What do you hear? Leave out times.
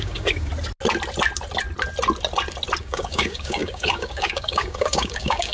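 Labrador retriever lapping water from a glass dish.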